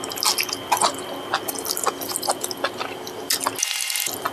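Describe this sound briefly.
Close-miked chewing and wet mouth smacks of a man eating chicken liver and gizzard curry with rice by hand. Many short, irregular clicks and smacks come one after another throughout.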